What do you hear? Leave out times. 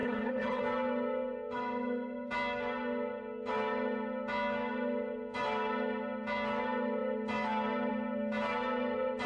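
Swinging church bells starting to ring.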